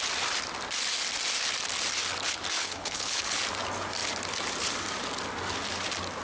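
Thin plastic bag crinkling and rustling in the hands as it is opened out and handled, in irregular, loud surges.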